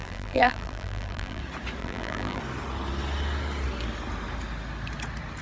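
A road vehicle driving past: a low rumble that swells in the middle and fades a second or two later.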